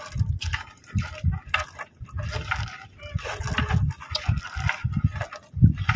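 Water sloshing and splashing in irregular bursts, with dull low thuds, as a fishing net is hauled by hand out of the sea into a small boat.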